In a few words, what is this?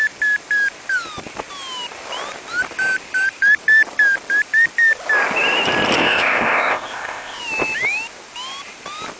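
variometer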